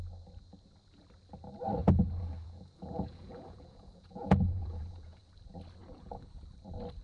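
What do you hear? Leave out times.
Canoe paddling: paddles dipping and pulling through the water in repeated strokes, with several loud, sharp knocks against the canoe.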